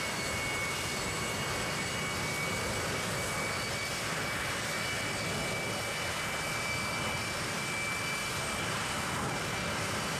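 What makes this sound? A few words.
jet engine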